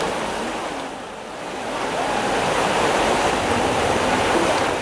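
Muddy floodwater of a swollen river rushing steadily past, an even rushing noise that dips briefly about a second in.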